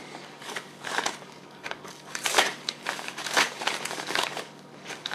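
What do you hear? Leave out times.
Plastic mailing bag crinkling and crackling as it is handled and opened, in irregular bursts.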